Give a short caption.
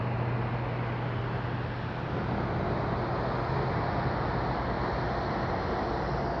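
Steady drone of vehicle or engine noise carrying up from the street below, an even rumble with a low hum running through it.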